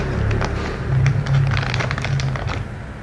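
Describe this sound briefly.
Scissors cutting into a thin plastic toy bag, the plastic crinkling and crackling in many quick irregular clicks as it is handled. A steady low hum lies underneath.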